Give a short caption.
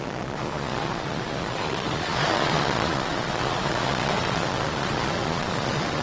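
Sea surf washing in with wind.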